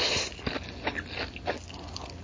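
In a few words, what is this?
eating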